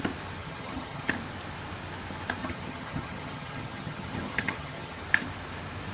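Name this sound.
computer mouse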